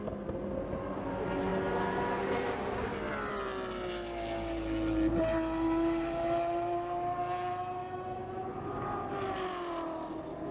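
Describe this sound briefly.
FIA WEC endurance race cars running through a corner at racing speed, one after another. The engine note falls and climbs several times as cars pass, brake and accelerate away.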